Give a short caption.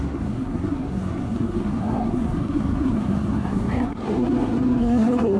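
Classic convertible sports car's engine idling.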